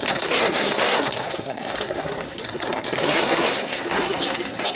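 A car running off a snowy road into a roadside ditch and brush, heard from inside the car: a long, loud rush of snow, slush and branches hitting and scraping the body, with many small clattering knocks, swelling twice.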